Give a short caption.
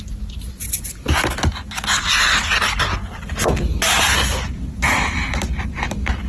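Large, thick pages of an oversized art book being handled and turned: repeated paper rustling and swishing, with a few sharp taps.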